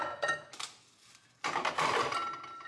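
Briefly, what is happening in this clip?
Kitchen handling sounds.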